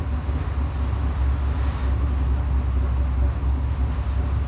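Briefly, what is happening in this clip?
Holden VZ SS ute's V8 running at idle just after starting, a steady low rumble.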